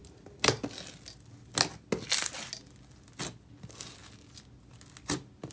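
White glue foam slime packed with microfoam and rainbow foam beads, squeezed and pressed by hand, gives sharp crunches and crackles at irregular intervals as the beads and air pockets pop.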